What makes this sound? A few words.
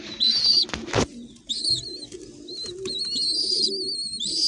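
pigeon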